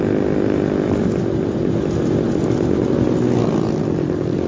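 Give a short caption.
Small motor scooter's engine running while riding, its pitch drifting up and down with the throttle, over road and wind noise.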